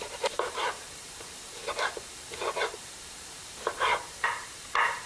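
Kitchen knife slicing and dicing bell peppers on a wooden cutting board: irregular cuts and taps of the blade, with one sharp knock on the board about five seconds in, the loudest.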